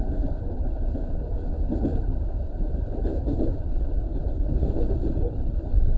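Steady low rumble of an E217-series electric train running on the track, heard from inside the leading car.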